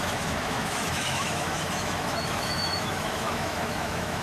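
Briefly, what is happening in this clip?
Heavy diesel earthmoving machinery at work.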